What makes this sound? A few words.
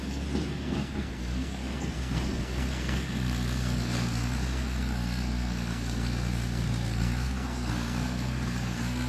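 diesel engine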